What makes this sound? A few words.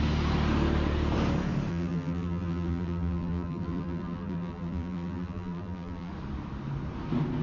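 traffic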